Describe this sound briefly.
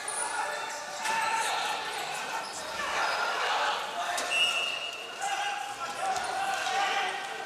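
Indistinct voices calling out in a large, echoing hall, with dull thuds of wrestlers' feet and bodies on the mat.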